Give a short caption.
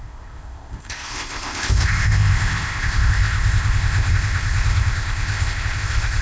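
BMW N52 3.0-litre straight-six engine starting after a valve stem seal replacement.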